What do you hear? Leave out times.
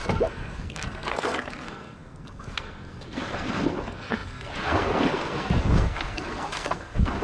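Kayak paddle strokes.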